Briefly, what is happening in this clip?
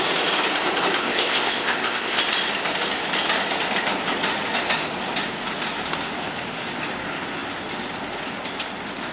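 R188 subway train on the 7 line pulling out and accelerating away.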